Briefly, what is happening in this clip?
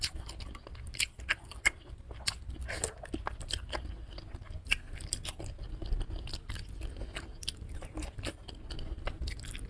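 Close-miked eating of spicy noodle soup with meatballs and chicken feet: steady chewing and biting, broken by frequent sharp, irregular crunchy clicks.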